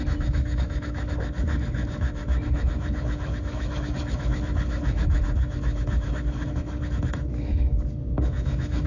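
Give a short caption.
Pencil shading on paper: rapid back-and-forth strokes make a faint, steady scratchy rubbing as a small area is filled in dark.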